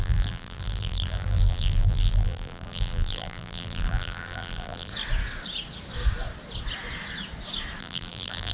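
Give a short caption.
Birds chirping, with quick high chirps throughout and a chicken clucking now and then, over low rumbles of wind on the microphone that come and go.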